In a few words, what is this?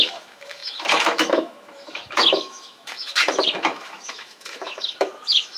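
birds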